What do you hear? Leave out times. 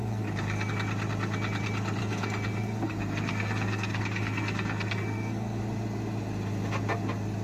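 CAT 302.4 mini excavator's diesel engine running steadily as the hydraulic arm and bucket are worked.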